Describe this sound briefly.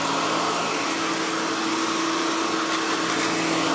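Hoover Dial-A-Matic U6039 upright vacuum cleaner, a clean-air motor design, running continuously. Its hum holds steady over a rush of air.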